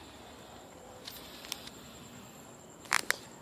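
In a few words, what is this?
cricket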